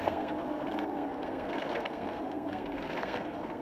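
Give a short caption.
Steady engine and road noise of a moving vehicle, heard from inside the crowded passenger compartment, with a few light knocks and rattles.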